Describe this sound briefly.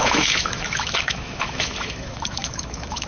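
Shallow pond water splashing and trickling around a plastic bucket being handled in it.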